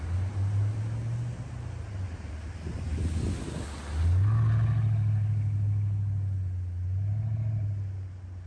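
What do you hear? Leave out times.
Cars driving slowly through deep floodwater covering a road, their tyres sending up a steady rushing splash of spray.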